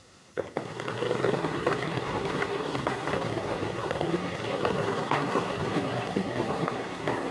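OO gauge model diesel locomotive running along the track: the steady whirr of its small electric motor and wheels, starting just under half a second in, with scattered sharp clicks.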